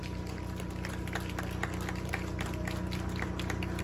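Scattered hand claps and crowd noise in a lull between eisa drum numbers: irregular sharp claps, several a second, over a steady low hum.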